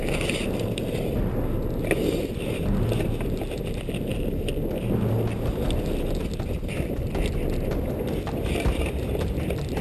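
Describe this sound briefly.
Wind buffeting the microphone of a helmet-mounted GoPro in a steady low rumble, with scattered scrapes and knocks as the climber brushes against snow-covered rock.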